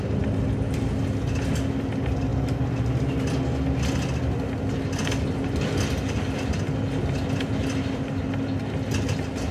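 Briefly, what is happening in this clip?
Inside a city bus.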